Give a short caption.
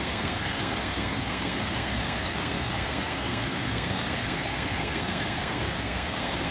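Waterfall on a man-made canal drop, water pouring in a steady, unbroken rush whose hiss is strongest in the high range.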